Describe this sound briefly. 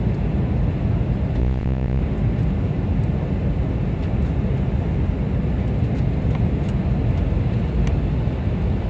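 Steady cabin noise inside an airliner on its descent: a deep, even rumble of engines and rushing air, with no change in level.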